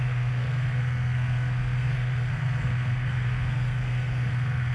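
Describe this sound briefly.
Cessna Hawk XP's six-cylinder Continental engine and propeller droning steadily in flight, holding one even pitch and level throughout.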